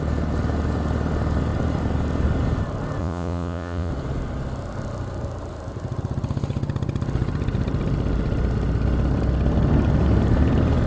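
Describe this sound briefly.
Hero XPulse 200 single-cylinder motorcycle engine running on the move, its pitch rising and falling with the throttle.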